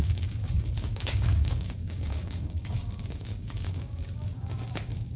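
Dry grass and leaf litter crackling in scattered sharp clicks over a low steady rumble.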